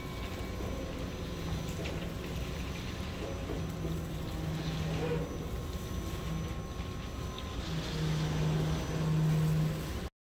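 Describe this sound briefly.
Coal rail loadout filling a hopper car: a steady rumble and rush of coal pouring from the overhead chute, with loadout machinery humming.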